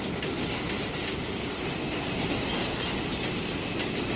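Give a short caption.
R142 subway train running past on an elevated steel line: loud, continuous wheel clatter over the rail joints.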